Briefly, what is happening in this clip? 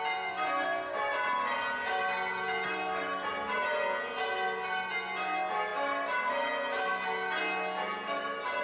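Church bells being rung in changes: a continuous, even run of bell strikes from the tower's ring.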